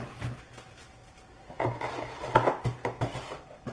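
Stiff embossed trading cards being handled and flipped through. Card clicks and scrapes against card and against a cardboard box come in a quick cluster in the second half.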